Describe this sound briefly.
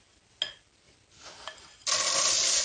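Buttered biscuit crumbs tipped from a glass bowl into a paper-lined springform pan with a spatula. A couple of light clinks of spatula on glass come first.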